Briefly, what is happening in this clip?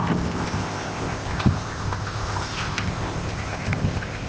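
Wind buffeting the microphone over water lapping around a kayak.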